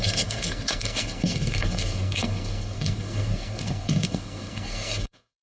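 Hands handling a small cardboard phone stand on a tabletop: scattered light taps and knocks of cardboard and a phone against the table, the loudest about half a second in, over a steady low hum. The sound cuts off abruptly near the end.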